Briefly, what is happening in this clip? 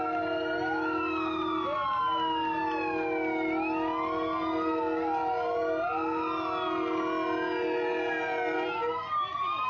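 Fire truck siren wailing, several rising and falling sweeps overlapping throughout.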